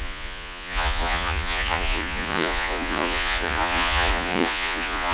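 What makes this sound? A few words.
wading footsteps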